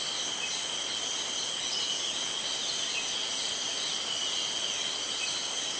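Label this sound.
insects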